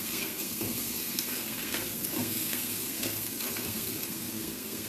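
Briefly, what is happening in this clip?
Fish roe frying with onions and spices in a coated kadai, sizzling steadily, while a spatula stirs and breaks it into pieces. The spatula scrapes and knocks against the pan now and then.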